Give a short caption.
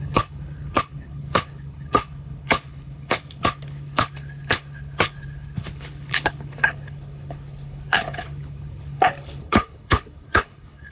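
Wood being hand-sawn in several spells of quick back-and-forth strokes.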